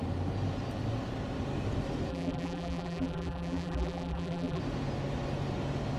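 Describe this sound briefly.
Steady cabin noise of a 2003 Acura MDX cruising at highway speed: tyre and road noise with a low hum.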